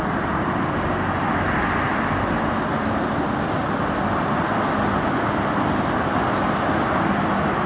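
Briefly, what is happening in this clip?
Steady hum of road traffic.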